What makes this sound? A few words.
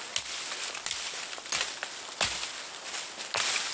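axe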